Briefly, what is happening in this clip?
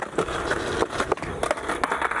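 Skateboard wheels rolling on concrete, with many sharp clacks of the board popping and landing and the trucks grinding along a concrete bench ledge.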